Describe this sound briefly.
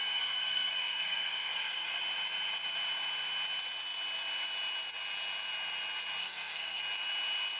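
Small handheld rotary tool running at high speed with a steady high whine, its spinning bit held against a folded piece of sandpaper.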